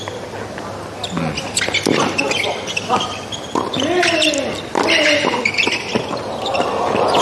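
Tennis ball struck by racquets and bouncing on a hard court during a doubles rally: sharp pops at irregular intervals. A short vocal cry rises and falls about three and a half seconds in, with a briefer one soon after.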